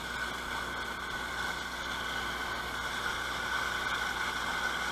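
Steady rushing of river whitewater tumbling over rocks.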